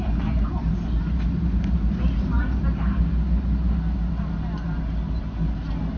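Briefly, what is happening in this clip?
Low, steady rumble of a metro train running on its track, heard from inside the car.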